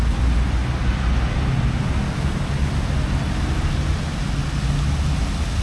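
Steady low rumble of outdoor background noise, with a faint hum that comes and goes in the middle.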